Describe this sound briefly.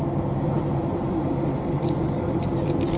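Single-engine Piper PA-28-161 light aircraft running along the runway on a touch-and-go: a steady drone from its four-cylinder piston engine and propeller.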